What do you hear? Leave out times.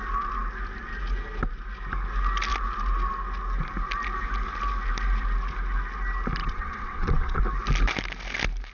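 Water rushing past a windfoil's NeilPryde mast and board in flight, with a low wind rumble on the camera and a steady high whine.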